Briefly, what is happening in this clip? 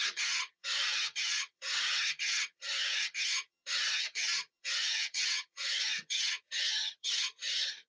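Steel plane iron being lapped flat on 100-grit aluminum oxide sandpaper.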